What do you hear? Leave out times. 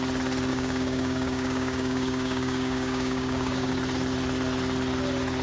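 Light helicopter's engine and rotors running at a steady, unchanging pitch.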